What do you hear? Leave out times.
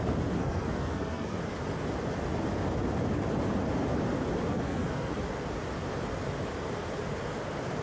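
Thunderstorm soundscape.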